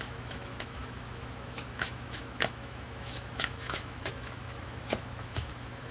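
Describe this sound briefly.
A deck of tarot cards being shuffled by hand.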